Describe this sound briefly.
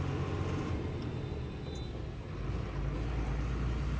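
Diesel truck engine running as the truck pulls away in low gear and drives on through traffic. The engine note shifts up and down a few times.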